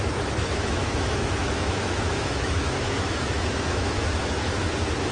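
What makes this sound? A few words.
waterfall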